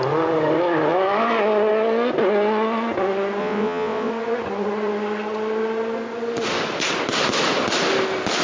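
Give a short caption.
A rally car passing at speed, its engine revving hard with its pitch climbing and stepping as it changes gear.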